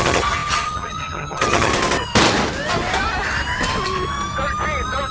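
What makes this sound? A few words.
siren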